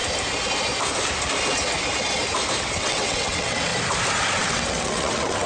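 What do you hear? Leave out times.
Blue 12-series passenger coaches rolling past close by, with a heavy rumble and wheels clacking over the rail joints.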